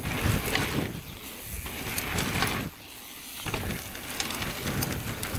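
Ride noise from a mountain bike on a dirt trail: wind buffeting the camera microphone over rumbling tyres, with scattered clicks and rattles from the bike. The rumble drops away briefly twice, about a second in and again around two and a half seconds in.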